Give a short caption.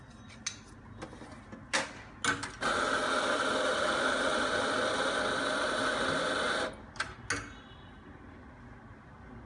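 Metal and ceramic knocks and clacks as a portafilter and cups are handled at the espresso machine.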